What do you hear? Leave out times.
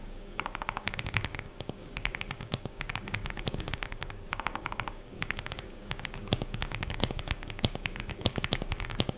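Continuous typing on an Epomaker x Feker Galaxy 80 mechanical keyboard with factory-lubed AKKO V3 Cream Black Pro linear switches, PBT doubleshot keycaps and a polyfill-dampened case.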